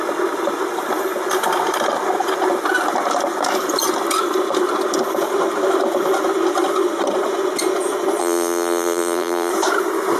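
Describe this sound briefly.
Summer toboggan sled running down a metal trough track: a steady rolling rumble with frequent sharp clattering knocks.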